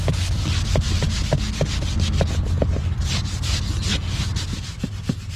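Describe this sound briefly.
A foam scrubber pad rubbing back and forth on leather car-seat upholstery in quick scratchy strokes, working in leather cleaner.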